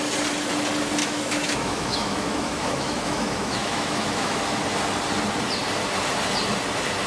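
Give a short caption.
Factory machinery running with a steady hum.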